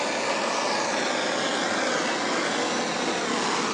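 Blowtorch flame burning with a steady hiss as it is passed over jute rope to singe off the loose fibres.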